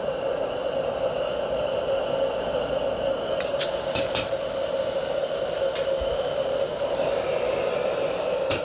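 Commercial gas wok burner running with a steady rushing roar under the wok. A few sharp clicks cut in about three to four seconds in and again near the end.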